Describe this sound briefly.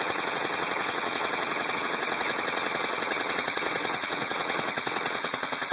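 Airsoft electric M4 (AEG) with a MOSFET firing full-auto in one long, unbroken burst.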